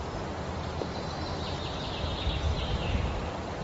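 Outdoor background with a steady low wind rumble. A faint, high bird twittering runs for about two seconds in the middle.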